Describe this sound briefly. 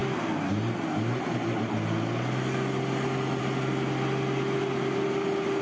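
Diesel engine of a Mack four-wheel-drive truck working uphill at steady revs.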